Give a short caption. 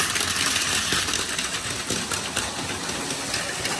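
Plarail Advance toy trains running on plastic track.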